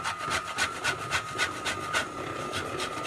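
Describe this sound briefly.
Whole nutmeg being grated on a metal box grater.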